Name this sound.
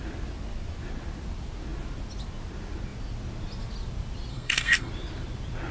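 outdoor ambience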